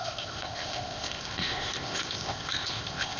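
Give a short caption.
People eating a meal of rice and fish curry by hand: chewing, with scattered small sharp clicks from hands and plates. Doves coo faintly and repeatedly underneath.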